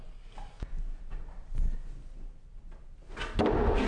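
Indo Board balance trainer in use: the wooden deck knocking and shifting on its roller, with a few sharp knocks and then a louder clattering thump near the end as the board tips and strikes.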